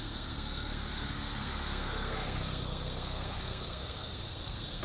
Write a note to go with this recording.
Cicadas, sound of birds, Traffic sound, The plane flew through, Phone message sound